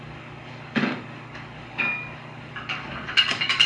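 Metal spoon knocking and clinking against a ceramic bowl of pizza sauce: one knock about a second in, a short ringing clink about two seconds in, and a quick run of clinks and scrapes near the end, over a steady low hum.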